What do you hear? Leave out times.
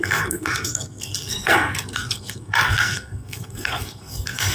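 Dry sand-cement lumps crumbled and crushed by hand into a plastic bucket: irregular bursts of gritty crunching with short pauses between squeezes.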